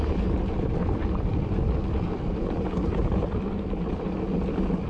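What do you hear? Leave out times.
Steady rush of wind over the microphone of a camera riding along on a moving mountain bike, with the rolling noise of the bike underneath it.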